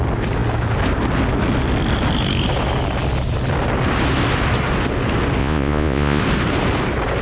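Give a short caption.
A vehicle engine runs steadily under heavy wind noise on the microphone.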